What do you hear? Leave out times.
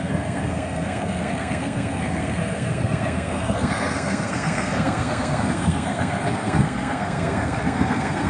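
Compact paddy combine harvester running as it cuts ripe rice: a steady, dense mechanical din that grows gradually louder as the machine comes closer.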